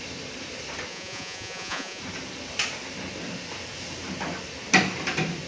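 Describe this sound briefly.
Sharp clicks and knocks of plastic and metal parts being handled in an opened ceiling cassette air-conditioner indoor unit. There are a few single knocks.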